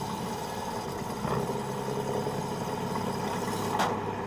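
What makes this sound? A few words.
aircraft engine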